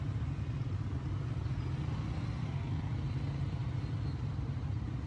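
Motorcycle being ridden: a steady, loud low rumble that keeps up without a break.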